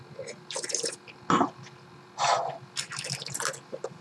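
A wine taster sipping and slurping white wine, pulling air through it in several short hissing draws. A sharp click about one and a half seconds in is the loudest sound.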